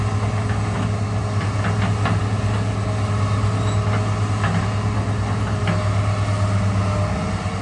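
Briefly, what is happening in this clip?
New Holland E245 crawler excavator's diesel engine running steadily as it loads demolition rubble into a dump truck, with occasional sharp knocks and clatters of broken masonry.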